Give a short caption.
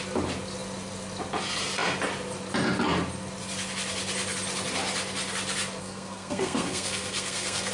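A frozen tomato being rubbed on a small metal hand grater: a soft rasping scrape with scattered sharp clinks of metal against the bowl.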